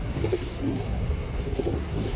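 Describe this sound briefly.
A pigeon or dove cooing in three short, low phrases over a low steady rumble.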